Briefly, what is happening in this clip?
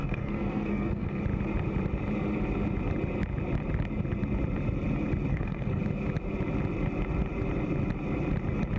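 Steady rush of wind buffeting the camera's microphone as an e-mountain bike descends a paved mountain road at speed. A faint engine hum comes from the motorcycle and cars just ahead.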